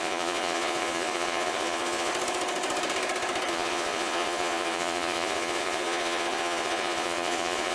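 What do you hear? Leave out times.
Baileigh MH-19 power hammer hammering steadily in a fast, continuous rattle as a sheet-metal panel is worked between its linear stretch dies, stretching the panel toward a reverse curve. A steady tone runs under the hammer strokes.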